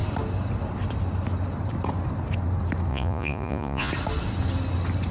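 Tennis balls struck by rackets and bouncing, four sharp pops spread over a few seconds, with shuffling footsteps and a brief shoe squeak on the court.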